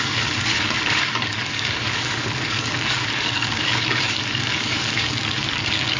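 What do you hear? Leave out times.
Spaghetti and chicken pieces frying in a nonstick pan: a steady sizzle, with a low steady hum underneath.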